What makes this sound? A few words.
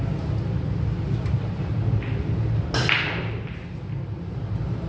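pool balls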